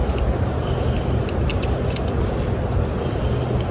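Steady rushing of a running creek, with a few light, sharp clicks about a second and a half to two seconds in from handling the rifle and its .22 LR cartridges at the shooting bench.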